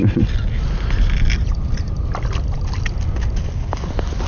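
Wind rumbling on the microphone, with a few faint clicks and taps as a bluegill is pulled up through the ice hole and set on the snow.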